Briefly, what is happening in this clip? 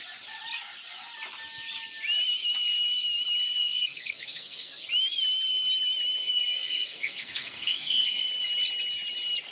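A large flock of forty-day-old Golden Misri chicks cheeping and chirping together in a pen.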